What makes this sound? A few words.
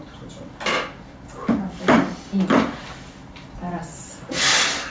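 exercise bench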